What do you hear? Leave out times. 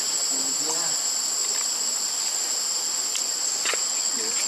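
Steady chorus of insects: a continuous high-pitched buzz, with a few faint clicks.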